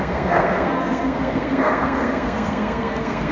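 A dog barking a few times in a busy dog-show hall, over the steady chatter of the crowd.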